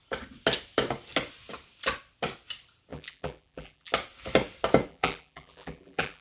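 Close-up eating sounds: irregular wet clicks and smacks of someone chewing roast chicken with her mouth, about three or four a second, along with a fork picking at the meat.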